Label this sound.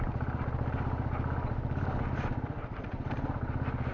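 motorcycle engine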